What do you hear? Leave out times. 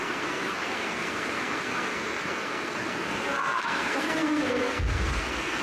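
Steady background hiss.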